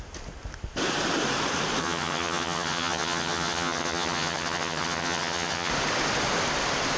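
Waterfall cascading over rock slabs: a loud, steady rush of water that cuts in suddenly about a second in and stops abruptly near the end. Before it, a few faint footsteps on a dirt trail.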